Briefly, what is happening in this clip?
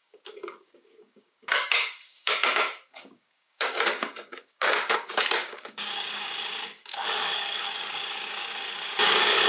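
Food processor pureeing steamed parsnips: several short bursts.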